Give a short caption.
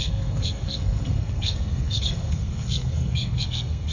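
Wind rumbling and buffeting on the microphone, with many short, high ticks scattered through it in irregular clusters.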